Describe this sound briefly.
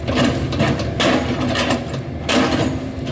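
Hitachi excavator chipping a felled oil palm trunk with its chipping bucket.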